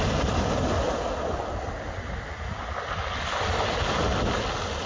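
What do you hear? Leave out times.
Small waves breaking on a pebble beach.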